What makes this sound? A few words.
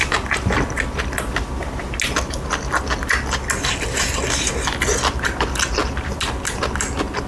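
eating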